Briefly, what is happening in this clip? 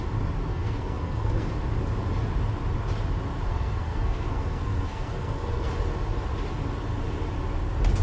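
Cable-hauled people-mover car running along its elevated guideway, heard from inside the car.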